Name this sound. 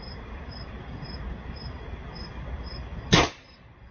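air rifle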